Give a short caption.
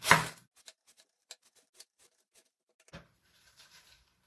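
A double-bladed cabbage shredding knife rasping across a half head of white cabbage on a wooden board, shaving it into fine strips.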